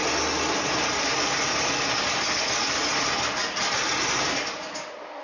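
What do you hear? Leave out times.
Twin-turbo LS V8 in a New Edge Mustang running just after a start, kept going on a little throttle because it won't idle on its own.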